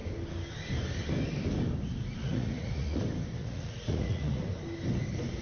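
Electric radio-controlled buggies with 17.5-turn brushless motors running laps: faint rising and falling motor whines over a steady low rumble.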